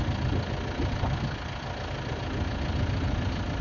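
A tractor engine idling steadily, a continuous low rumble.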